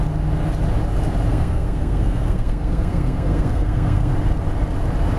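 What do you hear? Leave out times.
A truck's engine drones steadily at speed, heard from inside the cab, with tyre and road noise over it.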